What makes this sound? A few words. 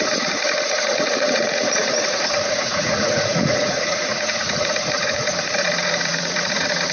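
ambience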